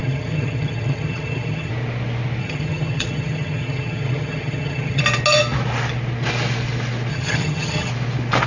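Eating at the table: a fork clinking and scraping on a plate, with a loud cluster of clinks a little past halfway, and chewing, over a steady low hum.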